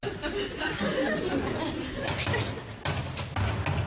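Indistinct voices chattering, followed by a series of about five sharp knocks in the second half.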